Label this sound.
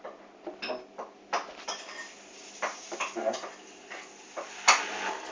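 washing machine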